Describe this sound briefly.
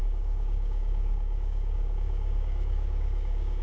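Single-engine light aircraft's engine and propeller running steadily at low power while taxiing, a constant loud drone.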